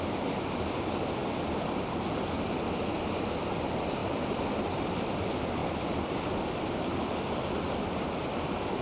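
Steady rush of a waterfall and river water pouring over rocks.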